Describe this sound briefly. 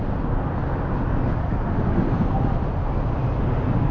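Road noise from a car driving slowly on a city street: a steady rumble of tyres and engine, with the traffic around it swelling louder a few times as vehicles pass.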